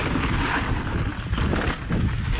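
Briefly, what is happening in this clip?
Mountain bike descending a dirt singletrack: wind buffets the GoPro's microphone while the tyres roll over dirt and fallen leaves, and the bike rattles over bumps in scattered sharp clicks and knocks.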